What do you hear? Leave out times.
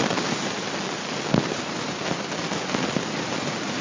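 A steady hiss with a few sharp clicks.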